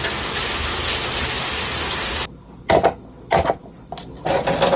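A steady hiss of room tone, then two sharp clicks a little over half a second apart, followed by the crinkling of a paper-and-foil instant-noodle cup lid being handled and peeled back.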